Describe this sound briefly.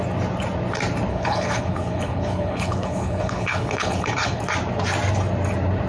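Close-up eating sounds: a plastic fork clicking and scraping in a plastic takeout container while beef fried rice is chewed.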